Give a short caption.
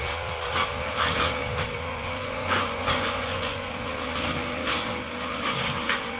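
Backpack brush cutter with a long tanika blade, its engine running steadily while the blade swishes through grass and ferns in irregular strokes.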